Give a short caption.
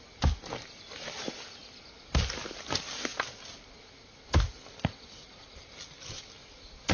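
A hoe chopping into the soil to dig out bamboo shoots.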